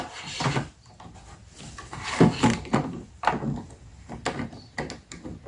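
Irregular handling noise: knocks, taps and rubbing as a plastic water tube and its fitting are worked into place under a small camper-van sink cabinet.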